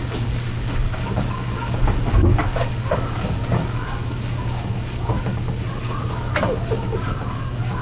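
Spatula stirring and scraping seasoned meat frying in a pan, with a light sizzle and scattered clicks of the utensil against the pan. A louder knock comes about two seconds in.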